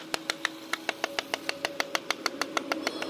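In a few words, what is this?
hammer tapping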